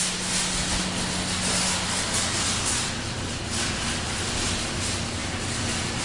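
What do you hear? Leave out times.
Rustling and rubbing noise, as of paper money and the recording device being handled while a dollar bill is fed into a claw machine's bill slot.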